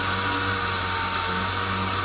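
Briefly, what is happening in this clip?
Handheld power sander working the car's rear quarter panel.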